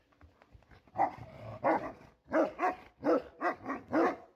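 A dog barking in a quick run of about seven short barks, starting about half a second in and stopping shortly before the end.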